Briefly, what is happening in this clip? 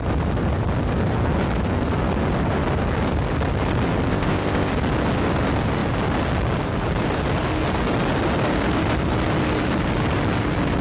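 Wind rushing over the microphone on a motorcycle at highway speed, with the engine's steady hum underneath, its pitch drifting slightly.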